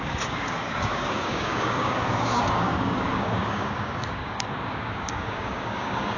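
Road traffic: a steady hiss of passing cars that swells around the middle and fades again.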